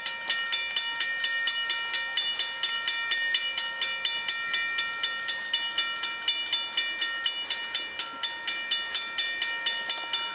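Railroad grade-crossing warning bell starting up suddenly and then ringing steadily, about four strikes a second, each ringing on. It is the crossing activating for an approaching train.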